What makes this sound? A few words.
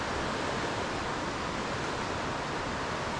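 running water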